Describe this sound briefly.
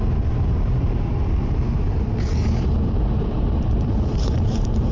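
A Mercedes-Benz CLS 350 CDI's 3.0-litre V6 diesel, heard inside the cabin under hard acceleration with the automatic in drive: a steady low engine drone rising in pitch, mixed with road and wind noise.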